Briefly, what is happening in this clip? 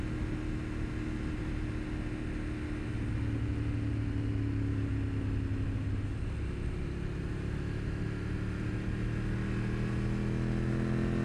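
Motorcycle engine running under way, heard from the bike.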